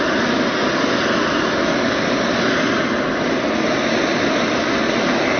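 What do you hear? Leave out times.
Handheld pistol torch flame burning with a steady hiss, heating copper hot enough for dunked enamel to stick.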